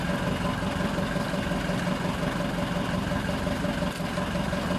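Outrigger boat's engine idling, a steady, unbroken hum.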